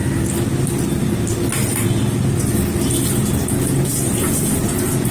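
Wet, squishing sounds of fingers mixing and squeezing rice with gravy on a plate, with a few sharp clicks about one and a half seconds in, over a steady low hum.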